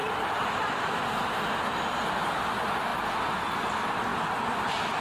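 Steady road traffic noise on a busy city avenue: cars and a trolleybus moving past. The sound drops out for a split second near the end.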